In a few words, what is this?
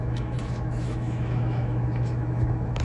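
paintbrush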